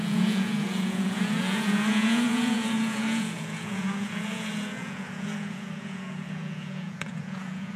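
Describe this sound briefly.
Compact speedcars racing around a speedway oval, their engines rising and falling in pitch as they accelerate and lift for the turns.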